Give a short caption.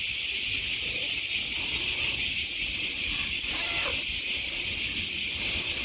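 Cicadas singing in a steady, unbroken high-pitched drone, with a few faint soft rustles and clicks beneath it.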